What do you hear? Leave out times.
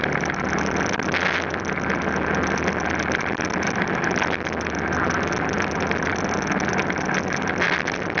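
Racing kart engine running under load at speed, mixed with wind and tyre noise, picked up by a camera mounted low on the kart.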